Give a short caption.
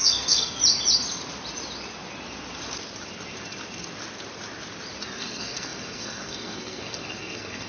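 White rabbits chewing fresh leafy greens, a steady run of small crisp crunching ticks.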